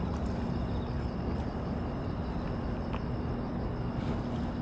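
Crickets and other insects chirping steadily at night over a steady low hum and rumble.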